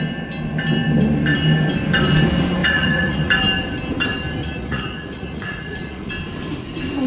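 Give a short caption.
Amtrak passenger train approaching a station.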